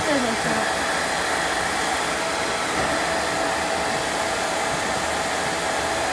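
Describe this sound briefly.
Hand-held hair dryer blowing steadily with a constant motor whine while drying a dog's fur.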